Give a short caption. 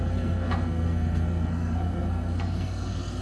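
Heavy construction machinery's diesel engine running steadily at a site.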